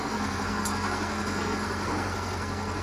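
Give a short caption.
Small crawler excavator's diesel engine running steadily, its note swelling at times under hydraulic load as it digs and swings bucketloads of mud.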